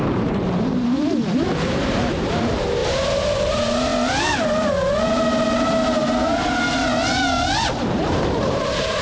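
Geprc Mark 5 5-inch FPV quadcopter's brushless motors whining as the throttle changes, over the rush of prop wash and wind. The pitch climbs about three seconds in, holds high with quick wobbles, drops sharply about seven and a half seconds in, then climbs steadily again near the end.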